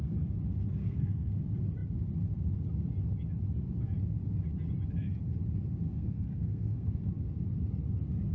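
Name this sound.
airliner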